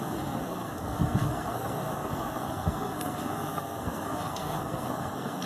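Steady low background hum of the room, with faint pen-on-paper scratches as writing and underlining go on. A brief, soft low sound comes about a second in.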